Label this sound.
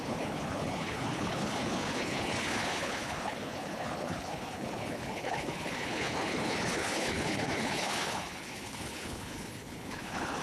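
surf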